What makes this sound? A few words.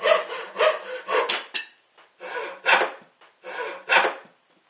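hand saw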